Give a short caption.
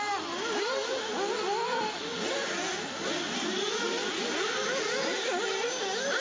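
Several 1/8-scale nitro RC buggies racing, their small two-stroke glow engines buzzing and revving up and down over one another.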